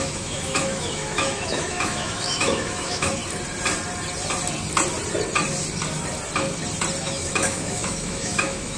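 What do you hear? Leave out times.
Outdoor early-morning ambience: a steady hiss with many irregular faint ticks and clicks.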